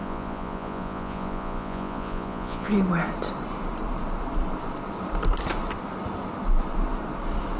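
Soft scratchy swishing of a flat paintbrush dragging wet glaze across a sketchbook page, with a few light clicks and taps. A brief murmured vocal sound about three seconds in.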